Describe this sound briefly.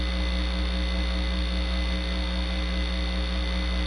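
Steady electrical hum with hiss from an open microphone and sound system, unchanging throughout.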